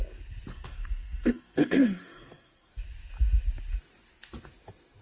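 Footsteps and camera-handling rumble while walking across a littered floor, with a short throat-clearing sound about one and a half seconds in, the loudest moment, and scattered small clicks after.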